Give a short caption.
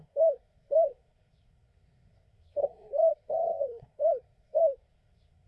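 Spotted dove (tekukur) cooing its 'kuk 2' call type: a phrase of five or six coos.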